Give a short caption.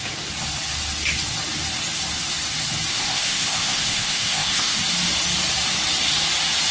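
Modaks deep-frying in hot oil in a kadhai on a low flame.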